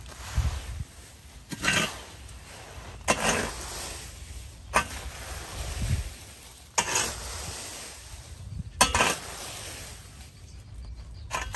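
Metal-tined rake dragged through dry leaves over concrete pavement: a scraping, rustling stroke about every two seconds, seven strokes in all.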